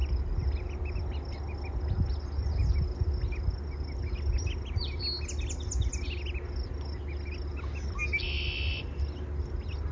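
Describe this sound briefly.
A steady, high insect trill runs throughout, typical of crickets or katydids, with scattered short bird chirps over it. Beneath it is a low rumble.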